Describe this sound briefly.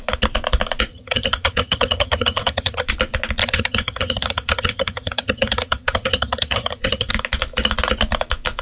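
Continuous fast typing on a Redragon K530 mechanical keyboard fitted with Gateron Milky Yellow switches and Cherry-profile PBT keycaps. It is dampened with switch pads and felt and neoprene foam.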